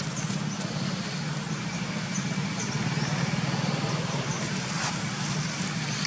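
Outdoor ambience: a steady low hum with faint, scattered light clicks and rustles, a few sharper ticks in the second half. No monkey screams.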